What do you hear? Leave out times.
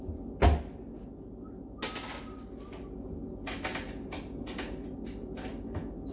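Cordless drill backing out cabinet hinge screws in short bursts of whine.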